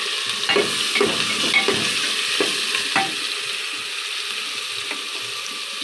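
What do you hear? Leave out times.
Hot oil sizzling steadily as paneer and onions fry, with a metal spoon repeatedly tapping and scraping the pan.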